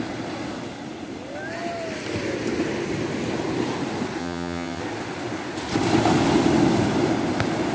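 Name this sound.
ocean waves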